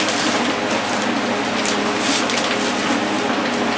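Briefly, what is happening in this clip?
Hot oil sizzling steadily in a Farberware electric deep fryer as cornmeal-coated fish, scallops and shrimp fry, with scattered crackles.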